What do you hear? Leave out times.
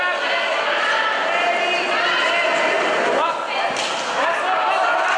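Several voices shouting over one another in a large hall during a grappling exchange on the mat, with a few short thuds.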